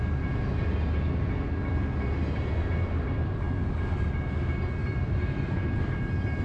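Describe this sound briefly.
BNSF double-stack intermodal freight train rolling through a grade crossing.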